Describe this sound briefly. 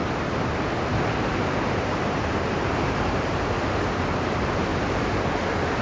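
Steady rush of small surf waves breaking along the shore, with wind on the microphone.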